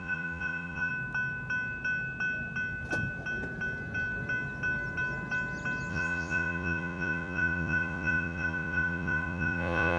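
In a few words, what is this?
train horn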